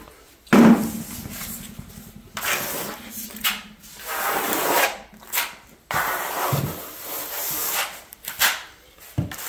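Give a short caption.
Notched steel hand trowel spreading and scraping floor-patch compound across the subfloor.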